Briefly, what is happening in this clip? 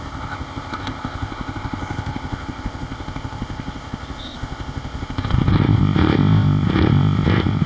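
Brixton BX 125 café racer's single-cylinder four-stroke engine on its stock exhaust, idling with a steady pulse.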